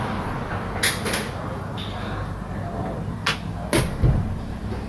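Xiangqi pieces set down on a wooden board and a chess clock's button pressed: about five sharp clicks and knocks, the loudest about four seconds in.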